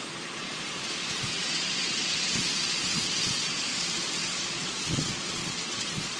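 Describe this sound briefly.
Model trains running on sectional track: a steady rolling whirr of small wheels and motors that swells as a freight train passes close by, with a few light clicks and knocks.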